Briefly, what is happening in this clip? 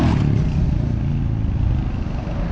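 Royal Enfield Hunter 350's single-cylinder engine, ridden fast toward and past the microphone.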